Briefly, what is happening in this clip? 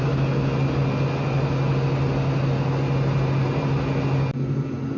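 Steady low machine hum.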